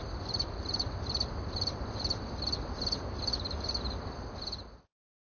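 Crickets chirping, about two or three chirps a second, over a faint low hum. The sound cuts off suddenly about five seconds in.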